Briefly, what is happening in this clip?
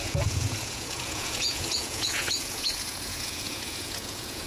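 Chicken thighs and cheeseburger patties sizzling on a charcoal kettle grill over glowing coals: a steady high hiss.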